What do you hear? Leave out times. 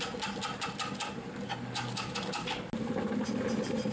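Food-preparation and cooking sounds: many sharp clicks and knocks of utensils and cookware being handled, over a steady low background.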